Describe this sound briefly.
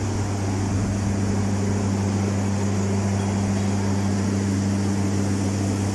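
Cow shower system running.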